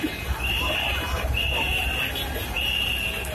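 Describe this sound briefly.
High-pitched chirping.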